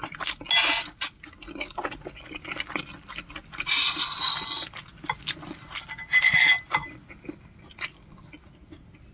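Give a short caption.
Eating omelet rice with a metal spoon from a ceramic plate: the spoon scraping the plate and chewing, in about five short bursts.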